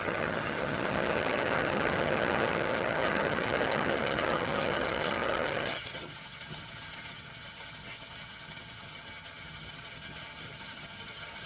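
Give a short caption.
Battery-powered Trackmaster toy train motors whirring steadily as the engines run along plastic track.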